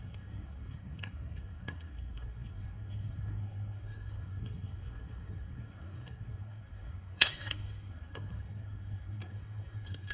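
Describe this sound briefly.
Small metallic clicks and clinks of needle-nose pliers working a cotter pin out of the castellated axle nut on a Triumph TR3 front hub.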